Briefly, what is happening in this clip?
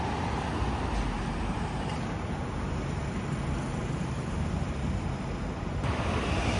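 Busy city-street traffic, cars driving past one after another.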